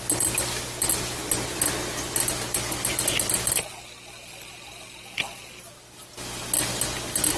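Thin clear plastic packaging being handled, giving a string of short, sharp clicks and crackles. The clicking stops for about two and a half seconds midway, with one lone click in the gap, then resumes.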